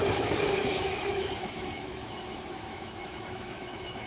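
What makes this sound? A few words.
freight train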